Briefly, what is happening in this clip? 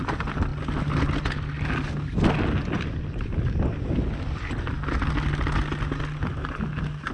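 Mountain bike descending a dirt singletrack at speed, heard from an action camera on the rider: wind buffeting the microphone, tyres rolling over dirt and leaves, and the bike rattling and knocking over bumps.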